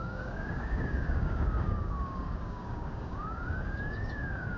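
Motorcade escort siren wailing. Each cycle rises quickly and falls slowly, about three seconds long, over a low rumble of passing vehicles.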